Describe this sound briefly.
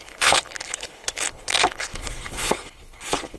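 Knife chopping cabbage on a wooden cutting board.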